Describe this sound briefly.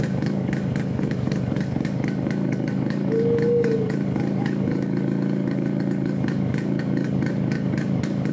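Yamaha RX-Z's 135 cc two-stroke single-cylinder engine running steadily on its stock silencer.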